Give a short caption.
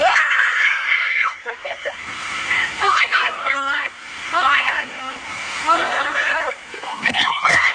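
Riders screaming and shrieking in repeated high-pitched outbursts over the rush and splash of water as a raft slides down a water-park slide.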